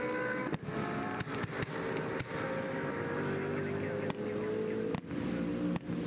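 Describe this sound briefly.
GT race cars' engines screaming at speed, their pitch sliding up and down as they pass.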